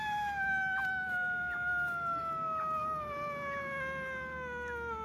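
A dog's single long howl, sliding slowly and steadily lower in pitch and dropping away near the end.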